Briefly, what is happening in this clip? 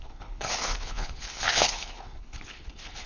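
Hand work filling cardboard egg-carton seed cells with potting soil from foam cups: soil scraping and spilling, cups and cardboard rustling and crinkling, in many small scrapes and clicks.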